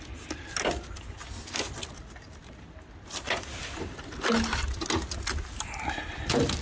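Scattered light clicks and crackles of a hand working at rust-rotted steel on a Ford Cortina Mk4's bulkhead, flaky rust scale crunching and tapping as it is prodded. The sharpest crack comes near the end.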